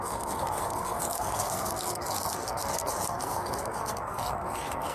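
Dried Tithonia seed head being crumbled between the fingers: a steady run of small, dry, irregular crackles as seeds and chaff are rubbed loose and fall into the palm.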